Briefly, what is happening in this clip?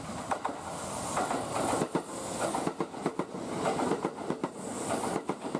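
A Kintetsu limited express electric train passing through the station at speed without stopping. It is heard approaching.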